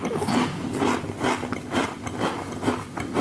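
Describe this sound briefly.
A person chewing a crunchy crisp baked with a layer of toasted cheese, this one a little over-done.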